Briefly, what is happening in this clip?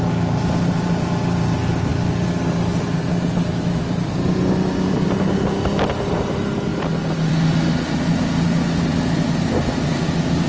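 Yamaha 225 outboard motor running steadily at speed under way, a constant drone, with rushing wake water and wind buffeting the microphone.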